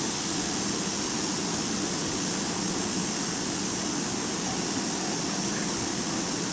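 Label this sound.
hiss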